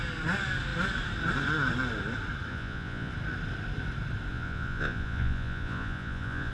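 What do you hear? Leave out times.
A stream of dirt bikes riding slowly past, their engines revving up and down one after another.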